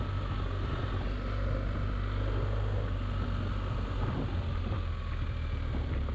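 BMW R1250GS boxer-twin engine running steadily at a light cruise on a gravel track, with a steady low engine note under a haze of road and wind noise.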